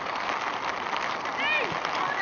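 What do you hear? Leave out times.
Outdoor youth football match ambience: scattered distant shouts from players and spectators over a steady hiss.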